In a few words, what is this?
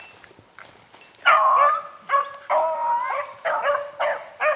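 beagle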